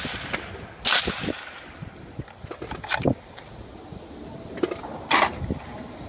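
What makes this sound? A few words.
rifle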